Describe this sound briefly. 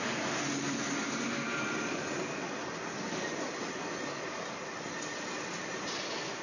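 Indian Railways electric locomotive and its goods train passing close by at speed.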